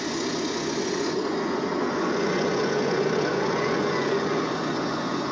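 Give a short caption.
A loud, steady rumbling wash of noise from a stage show's sound system.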